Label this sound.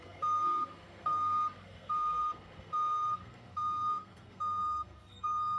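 reversing alarm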